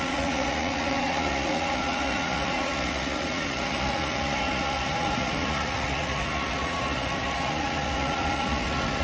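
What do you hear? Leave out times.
iLife V3s Max robot vacuum running on a hard floor: a steady motor-and-fan hum with a couple of thin whining tones that drop in and out.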